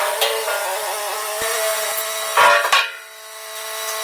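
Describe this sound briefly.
Hyster forklift engine running and revving up and down as it lifts the steel bucket.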